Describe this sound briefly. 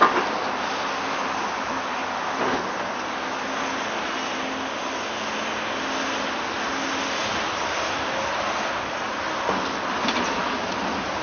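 Large Caterpillar hydraulic excavator's diesel engine running steadily as it digs through broken rock, with a few sharp knocks of rock striking the steel bucket.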